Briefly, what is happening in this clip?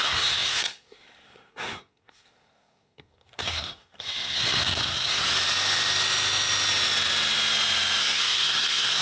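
Cordless drill with a twist bit boring into the wooden wedge in the eye of a ball peen hammer head, drilling the wedge out to free the head from the handle.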